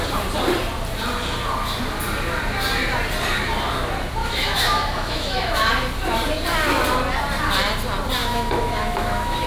Sec., Zhongshan N. Rd., Tamsui Dist. - Inside the restaurant
Inside the restaurant, The sound of cooking, TV news sound